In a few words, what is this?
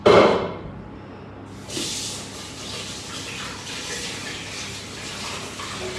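water tap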